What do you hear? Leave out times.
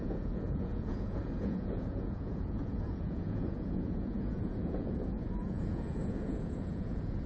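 Freight cars of a Canadian National manifest train rolling past: a steady rumble of steel wheels on the rails.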